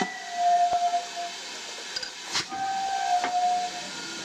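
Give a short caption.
Steam locomotive letting off steam.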